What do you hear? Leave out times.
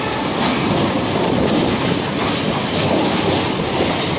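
Electric suburban EMU train running, heard from on board: a continuous rumble with wheels clattering irregularly over rail joints and points.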